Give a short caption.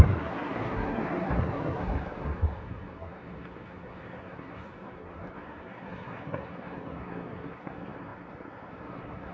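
Small waves washing and lapping against a rocky shoreline, with wind buffeting the microphone.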